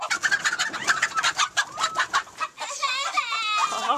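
Chickens clucking and squawking close by: a fast, loud run of short calls, then a longer wavering call near the end.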